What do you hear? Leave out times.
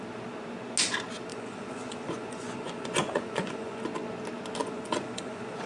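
Small clicks and taps of a wire and a soldering iron being worked at a valve socket in a metal amplifier chassis.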